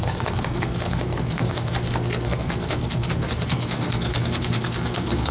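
Dry barbecue rub being shaken from a shaker bottle over cauliflower steaks: a fast, uneven rattle of granules that gets quicker and louder over the second half.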